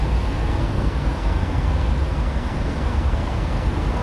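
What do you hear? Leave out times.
Steady road traffic noise with buses passing, carrying a heavy low rumble throughout.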